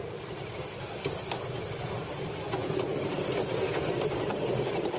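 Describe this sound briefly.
Railbus running along the track: a steady rumble of wheels and engine.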